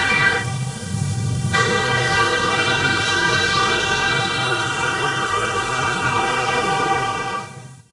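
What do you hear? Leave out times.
Train whistle blowing two long, steady blasts over a low rumble of a moving train.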